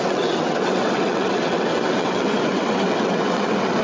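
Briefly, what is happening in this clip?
Engine-room machinery hum with several steady whining tones.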